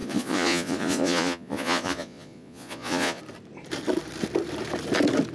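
Cardboard box flaps being opened and the plastic bag around a new tail light crinkling and rustling as hands dig into it, in irregular bursts with a short lull about two seconds in.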